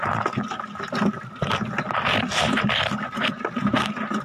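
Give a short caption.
Irregular knocks, scrapes and water splashes of a fishing net and plastic tubs being handled on a boat deck, over a steady hum.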